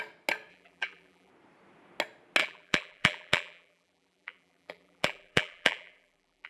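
Light taps of a steel washing-machine axle knocking a new seal into the hub of the rotor plate, seating it evenly all round. The taps come in short runs of about three a second, with brief pauses between runs.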